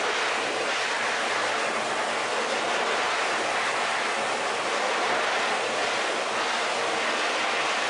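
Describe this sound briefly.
Garden hose spray nozzle jetting water onto a screenprinting screen's mesh, washing the unexposed photo emulsion out of the stencil.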